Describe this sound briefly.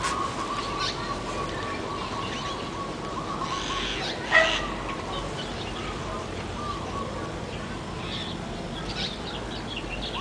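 Small birds chirping and calling in the background, with a steady high tone that comes and goes. A quick run of sharp clicks.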